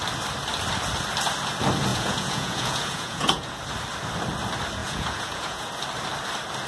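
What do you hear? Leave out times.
Steady rain falling, a continuous hiss, with a few sharp close-by drop ticks.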